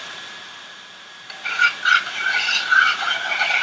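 A spoon stirring and scraping around inside a stainless steel saucepan, dissolving gelatin into the hot coffee mixture. It starts about one and a half seconds in and continues unevenly, with scrapes of varying loudness.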